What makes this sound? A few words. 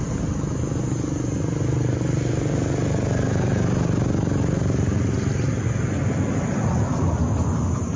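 vehicle engine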